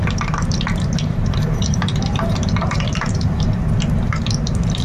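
Breadcrumb-coated potato patties shallow-frying in hot oil in a pan: a steady sizzle with frequent sharp crackles and pops, over a low steady hum.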